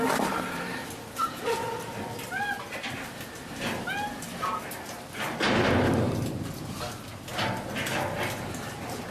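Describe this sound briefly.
Three loud bangs of an animal enclosure being knocked, each ringing on for a moment.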